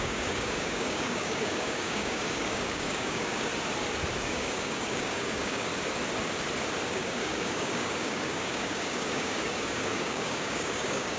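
A tall, thin waterfall plunging onto rocks, making a steady, even rush of falling and splashing water.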